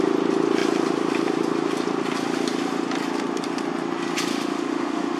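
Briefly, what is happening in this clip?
Steady low drone of an engine running, with a few faint clicks over it.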